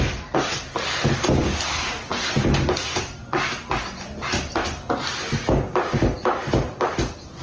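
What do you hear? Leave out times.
Self-adhesive vinyl film being applied to a countertop: the plastic sheet rustling and being rubbed and scraped down in irregular swishes, with occasional light knocks.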